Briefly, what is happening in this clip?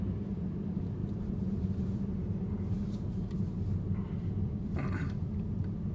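Strong gusty wind buffeting the microphone.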